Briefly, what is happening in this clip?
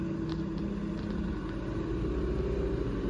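Street traffic: a small garbage truck's engine running and pulling away, with motor scooters passing close by.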